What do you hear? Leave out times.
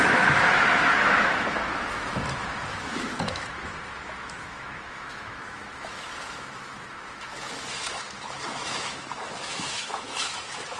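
Shallow river water splashing and sloshing as a person wades in with the red float of a submersible pump, with scattered knocks.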